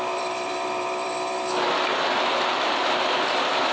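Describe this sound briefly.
Induma horizontal milling machine running at 300 RPM, its gear drive giving a steady mechanical whirr.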